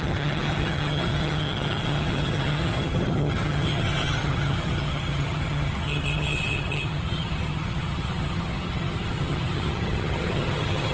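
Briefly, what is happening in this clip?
Jet engines of a four-engine Boeing 747 freighter climbing out after takeoff.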